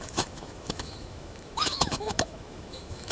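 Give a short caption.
Footsteps scuffing and crunching on a steep, dry dirt trail through brush, in scattered, irregular steps.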